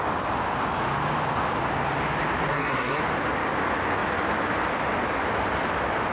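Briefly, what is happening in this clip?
Steady city freeway traffic: cars' tyres and engines running continuously.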